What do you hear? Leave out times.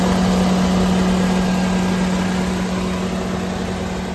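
1999 Daihatsu Hijet Jumbo mini truck's 660 cc three-cylinder engine idling with a steady hum.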